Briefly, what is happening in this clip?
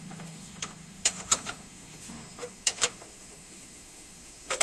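Hand spanners clicking and clinking irregularly against bolts and the steel body of a power tiller as bolts are worked loose or tightened: scattered sharp metallic ticks, some in quick pairs.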